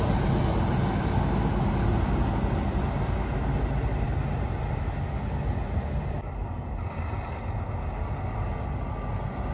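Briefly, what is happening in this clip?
Diesel tractor-trailer trucks driving past one after another, their engines running steadily as they pull away.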